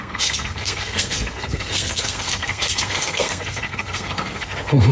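A dog panting faintly and unevenly, with a brief voice sound near the end.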